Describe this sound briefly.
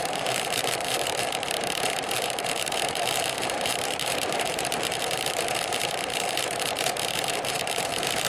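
Steady rush of wind over a handlebar-mounted camera's microphone as a road bike is ridden fast on tarmac, with tyre noise underneath.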